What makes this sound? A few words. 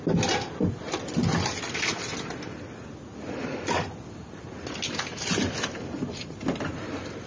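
household clatter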